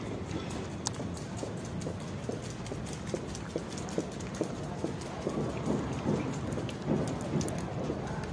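A cat chewing dry kibble: a quick, irregular run of small crunches and clicks, thickest in the second half.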